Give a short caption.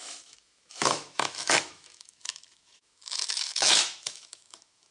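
A kitchen knife cutting through a seedless watermelon's rind and flesh in several short tearing strokes.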